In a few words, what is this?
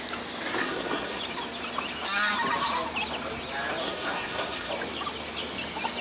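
poultry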